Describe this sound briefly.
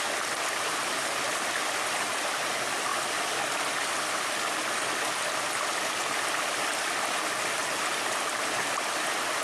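Rocky rainforest stream spilling over boulders in small cascades: a steady rush of water.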